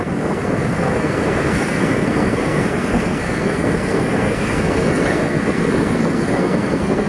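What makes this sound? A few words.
motorbike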